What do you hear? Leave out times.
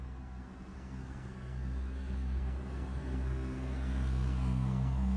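Street traffic noise.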